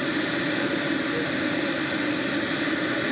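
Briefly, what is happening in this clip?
Model jet's miniature turbine engine running steadily on the ground, a continuous whine at constant speed.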